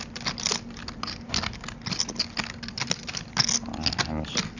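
Poker chips clicking and clacking as players handle and riffle their stacks, many small sharp clicks at an irregular pace, over a faint steady hum.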